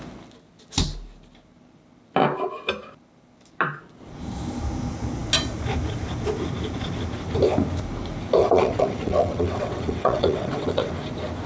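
Long serrated knife sawing horizontally through a sponge cake, with soft scraping and small clicks as the blade rides along the cutting guide bars. Before the cutting starts, a few sharp taps sound as the cake is handled and set down.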